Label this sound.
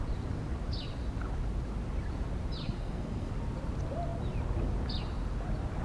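bird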